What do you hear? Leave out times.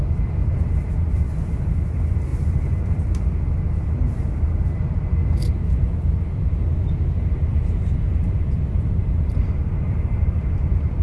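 Steady low rumble of a Shinkansen bullet train running at speed, heard inside the passenger cabin.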